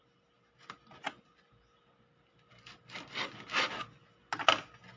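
Serrated bread knife sawing through the crunchy crust of a sourdough loaf in a few rasping strokes. Two light clicks come about a second in, and two sharp knocks against the wooden cutting board come near the end.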